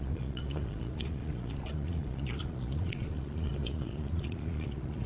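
A person chewing a mouthful of lobster meat, with soft, wet mouth clicks and smacks coming irregularly throughout.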